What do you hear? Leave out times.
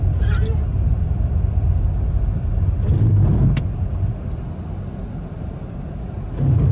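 Inside a car driving slowly along a flooded street in the rain.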